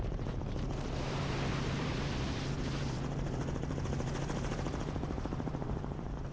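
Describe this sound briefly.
Helicopter engine and rotor drone heard inside the cabin, with a rush of wind from the open door.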